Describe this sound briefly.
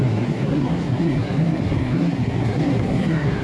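London Underground Jubilee line 1996 Stock train running past on the track: a steady low rumble of wheels and traction, with a faint high whine and a few light clicks.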